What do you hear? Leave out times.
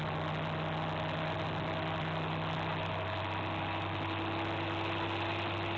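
Motor scooter engine running steadily under way, with a steady rush of wind and road noise.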